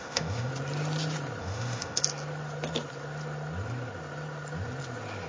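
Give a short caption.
Scattered light clicks and taps of small metal pump parts being handled as the burner fuel pump's gear assembly is worked loose and lifted out.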